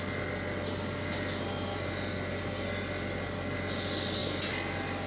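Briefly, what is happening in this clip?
Steady machine hum and hiss of laboratory equipment running in a small room.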